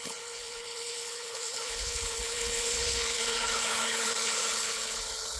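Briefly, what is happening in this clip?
Brushless electric RC outrigger boat running fast laps.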